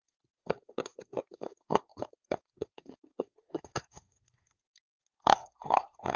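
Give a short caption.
Clay pot being bitten and chewed, close-miked: dense runs of sharp crackly crunches, broken by a few short pauses.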